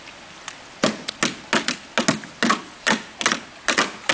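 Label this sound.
slapping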